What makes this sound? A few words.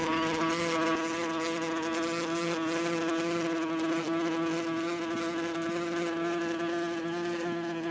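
drone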